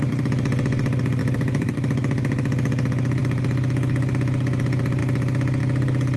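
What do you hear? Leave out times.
Yamaha Jupiter Z underbone's four-stroke single-cylinder engine, tuned up to 130cc for road racing, running loud and steady at an even speed through an aftermarket slip-on exhaust.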